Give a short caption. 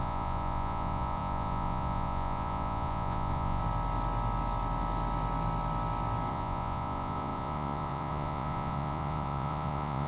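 Boeing AH-64 Apache helicopter flying at a distance.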